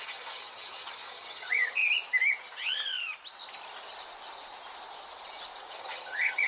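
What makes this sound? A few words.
birds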